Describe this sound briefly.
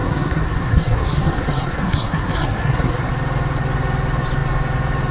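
Clark forklift engine running steadily under the load of a CNC milling machine.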